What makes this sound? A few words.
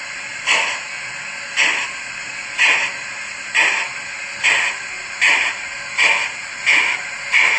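model locomotive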